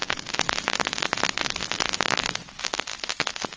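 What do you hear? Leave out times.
Crackling static.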